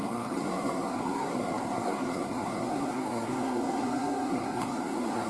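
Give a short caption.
A steady electrical or mechanical room hum made of several fixed tones, unchanging throughout. A few faint, brief high scratchy sounds come now and then, fitting a bristle brush stroking paint on the roadway.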